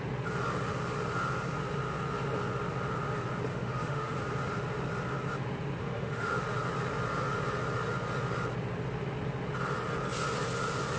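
Bench grinder running with a steady hum while a Mazda 13B rotary engine rotor is pressed against its wheel to clean it. The grinding comes in four passes of a few seconds each, with short breaks between, the first starting about half a second in.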